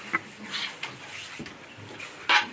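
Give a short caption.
A spoon scraping sticky yeast dough out of a glazed ceramic bowl.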